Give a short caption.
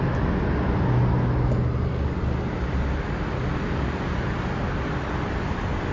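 Steady road traffic noise.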